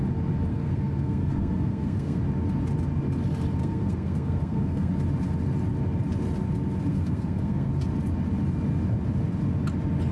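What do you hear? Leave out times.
Steady cabin noise inside an Airbus A350-900 taxiing: its Rolls-Royce Trent XWB engines at taxi power, a dense low rumble with a steady hum, and a few faint clicks.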